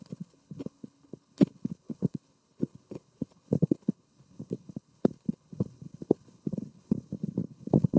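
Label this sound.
thumps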